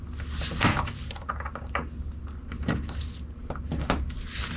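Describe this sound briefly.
Small metallic clicks and scrapes of a steel ball bearing being worked at by hand to pry off its side shield.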